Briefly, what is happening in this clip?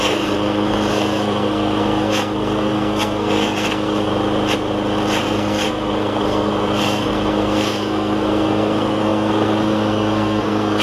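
Kawasaki engine of a Toro commercial walk-behind mower running steadily at speed.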